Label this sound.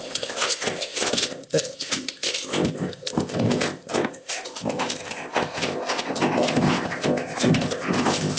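rain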